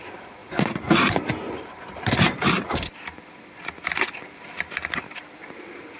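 Irregular sharp clicks and light metallic knocks in small clusters, with quiet gaps between: handling of the drill press and its parts.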